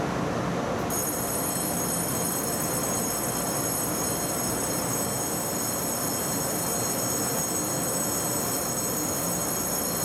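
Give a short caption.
Taiwan Railways EMU500 electric train sound.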